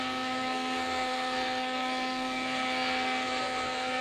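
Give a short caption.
Small electric fan motor running steadily: an even whoosh of air over a constant humming tone.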